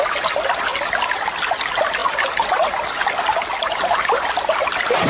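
Water rushing down a whirlpool vortex in a pond: a steady rush with many small bubbling gurgles.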